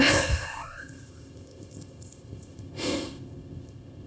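A Frenchton dog gives a sudden loud snort with a squeaky wheeze that wavers in pitch, then a softer huff of breath about three seconds later.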